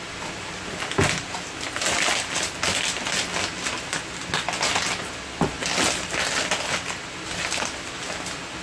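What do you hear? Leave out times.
Clear plastic wrapping crinkling and rustling as a computer power supply is pulled out of its bag and box.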